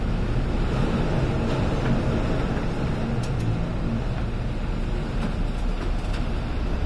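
Steady, loud low rumble of storm wind and rough sea heard from high up on a general cargo ship's bridge as it ploughs through heavy waves.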